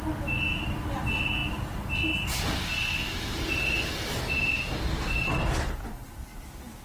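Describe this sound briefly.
Door-closing warning on a Hamburg S-Bahn class 474 train.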